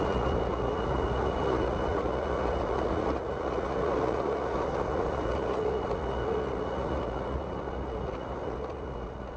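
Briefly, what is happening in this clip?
Electric longboard rolling fast over asphalt, heard from a board-mounted camera: a steady rumbling hiss of wheels on the road and wind on the microphone, with a faint high steady tone.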